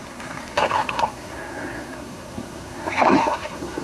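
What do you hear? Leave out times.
A hooked crappie reeled in on a spinning reel beside an inflatable kayak: the reel cranking.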